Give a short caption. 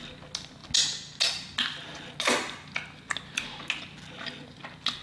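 Close-miked eating sounds: chewing with irregular sharp, wet mouth clicks and smacks.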